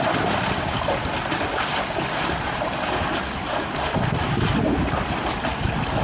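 Water splashing and sloshing as Asian elephants wade through a pool, with wind buffeting the microphone in low gusts, strongest about four seconds in.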